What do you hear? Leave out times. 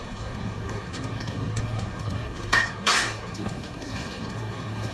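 A metal cooking pan and utensil clinking.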